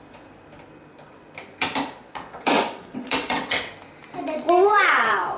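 Near quiet at first, then a few short sharp noises from about one and a half seconds in, followed near the end by a child's drawn-out vocal sound that rises and falls in pitch.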